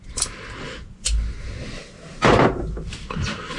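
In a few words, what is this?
ratchet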